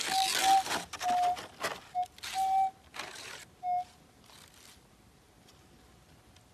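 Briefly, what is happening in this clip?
Gold metal detector giving short, repeated target beeps at one pitch as its coil passes over a buried nugget, between bursts of scraping and rustling.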